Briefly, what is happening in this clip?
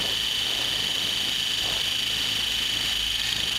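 Align T-Rex 700E electric RC helicopter in flight, recorded from a camera mounted on the helicopter itself: a steady high-pitched whine over the rotor noise, wavering only slightly in pitch.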